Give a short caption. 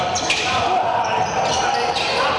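Sound of an indoor basketball game: the ball bouncing on the hardwood court, with voices of players and spectators echoing in the hall and brief high squeaks scattered through.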